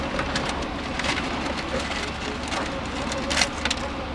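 Wiring and plastic dash parts rustling and clicking as a cable is handled and tucked behind a car dashboard: irregular small crackles and ticks, one sharper clatter about three and a half seconds in, over a steady background hiss.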